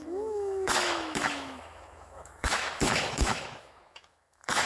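Aerial fireworks bursting: a run of sharp bangs and crackles, five in the first three and a half seconds, then a brief hush and more bangs near the end.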